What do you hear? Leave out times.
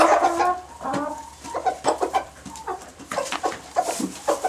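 Chickens clucking, in bouts of low, rapidly repeated calls with quieter gaps between.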